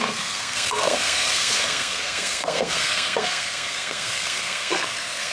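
Chicken sizzling in oil in a metal wok while a metal spatula stirs it, scraping and clinking sharply against the pan several times, some clinks ringing briefly.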